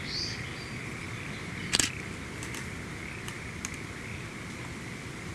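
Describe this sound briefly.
Steady, faint chorus of frogs around flooded rice paddies.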